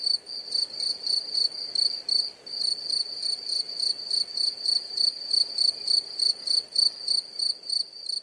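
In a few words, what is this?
cricket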